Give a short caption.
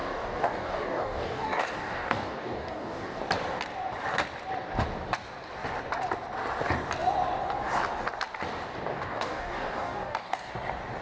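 Ice hockey play: skate blades scraping and carving on the ice, with scattered sharp clacks of sticks and puck, and distant shouting voices.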